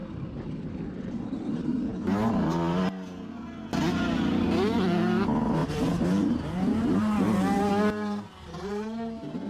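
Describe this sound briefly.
Two-stroke 125 motocross bike engine (Yamaha YZ125), heard close from on the bike, revving up and down while riding. Its pitch rises and falls again and again with the throttle and gear changes.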